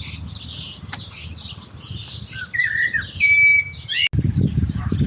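Small birds chirping and singing in the trees, many short high chirps with a clear whistled note near the middle. About four seconds in, the sound changes abruptly to a low, uneven rumble.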